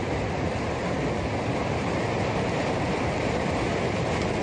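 Steady rushing of a muddy flash-flood debris flow carrying logs and branches down a creek, slowly growing louder.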